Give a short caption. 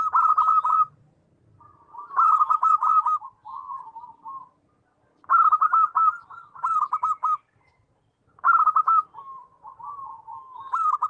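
Zebra dove (perkutut) singing.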